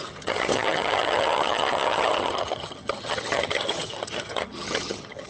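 Screws rattling and clinking as a handful is scooped up, loudest in the first half, then scattered lighter clicks as the screws are handled.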